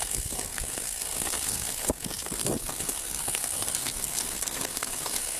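Mountain bike rolling down a loose, rocky trail: tyres crunching over stones and the bike rattling, over a steady hiss, with one sharp knock about one and a half seconds in.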